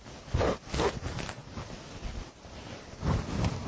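Whiteboard duster wiping marker off a whiteboard: short rubbing strokes, a couple about a second in, then a quieter gap of about two seconds, then several more near the end.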